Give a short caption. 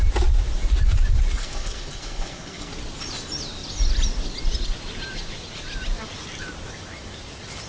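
Outdoor garden ambience.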